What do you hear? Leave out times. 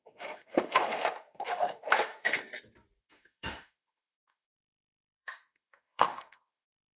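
Kitchen handling noises.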